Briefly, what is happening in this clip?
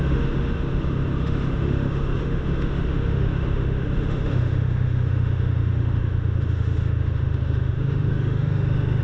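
Honda Astrea Grand's 100 cc single-cylinder four-stroke engine running under way through a gutted Honda Revo Absolute muffler, giving a bassy, mellow exhaust note.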